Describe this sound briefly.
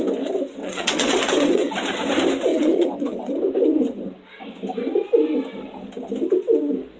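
Homing pigeons cooing together in their loft, a steady overlapping warble from many birds.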